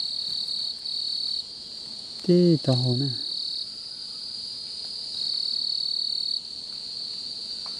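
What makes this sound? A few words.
insects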